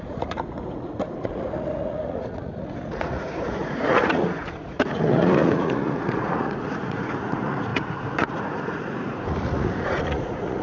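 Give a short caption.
Skateboard wheels rolling over a smooth skatepark surface, the rumble swelling and easing, with repeated sharp clacks of the board's tail popping and landing.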